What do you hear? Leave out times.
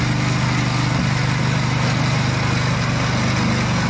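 Two-stage snowblower's small single-cylinder engine running steadily after a repair.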